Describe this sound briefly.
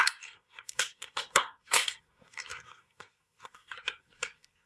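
A metal can being crumpled and crushed by hand, recorded binaurally.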